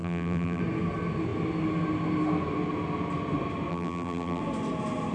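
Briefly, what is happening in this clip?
Seoul Line 2 subway train heard from inside the car, running on the rails with a steady rumble and electric whine.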